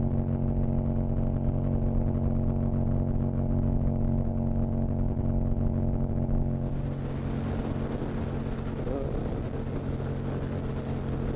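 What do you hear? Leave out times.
Yamaha MT-07's parallel-twin engine with an Akrapovic titanium exhaust running at steady revs.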